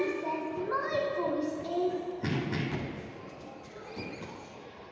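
A high voice talking, with one dull thud just under two and a half seconds in.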